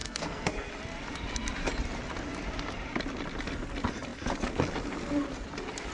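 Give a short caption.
Electric mountain bike descending a dirt trail: tyres rolling on loose dirt, the bike rattling over rough ground, and brief brake noise now and then that the rider calls "real bad".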